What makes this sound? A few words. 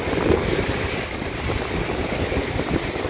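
wind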